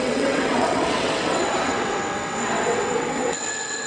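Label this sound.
telephone bell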